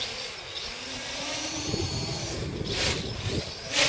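Electric motors and propellers of a WhirlWind 600 V-tail quadcopter whining in flight, pitch shifting as it manoeuvres, with two brief louder surges about three and four seconds in.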